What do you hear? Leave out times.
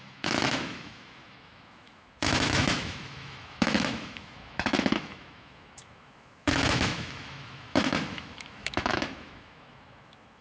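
Daytime fireworks.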